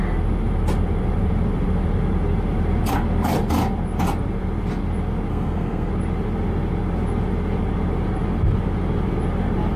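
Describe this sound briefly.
Diesel railcar idling steadily while standing at a station.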